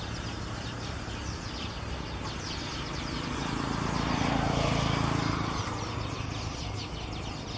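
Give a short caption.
Outdoor ambience.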